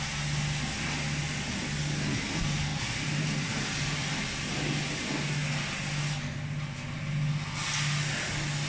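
High-pressure water hissing from a car-wash pressure lance onto a car body, over the low pulsing hum of the wash bay's pump, about two pulses a second. Near the end the spray cuts out for about a second, then starts again.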